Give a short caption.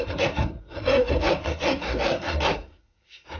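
Steel sledgehammer head scraping against a carved wooden handle as it is worked down onto the handle's shaped end, in rapid rubbing strokes. One long run.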